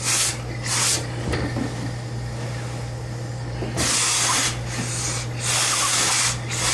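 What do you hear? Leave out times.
Steam iron releasing shots of hissing steam while pressing suit trousers.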